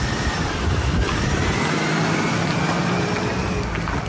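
Pickup truck driving away slowly across a paved lot: steady engine and tyre noise, with a faint low hum in the middle.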